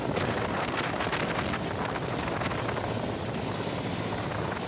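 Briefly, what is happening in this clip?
Mil Mi-17 military transport helicopter's turbines and main rotor running at lift-off power as it rises and hovers over the helipad.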